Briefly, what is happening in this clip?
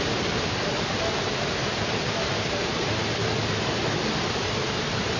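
Mountain stream rushing.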